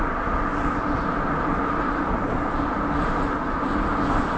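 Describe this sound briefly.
Toyota Yaris on the move, heard from a microphone on the outside of its rear hatch: steady tyre and road noise with engine hum. A few brief swells of higher hiss come and go.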